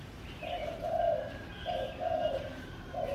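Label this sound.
dove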